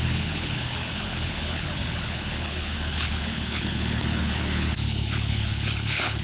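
A steady low engine-like hum, shifting in pitch about four and a half seconds in, with two short rustles of handled fabric or bedding near the end.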